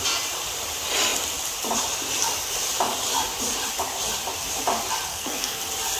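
Onions, shallots and curry leaves sizzling in a nonstick frying pan, a steady hiss broken by several light knocks and scrapes as they are stirred.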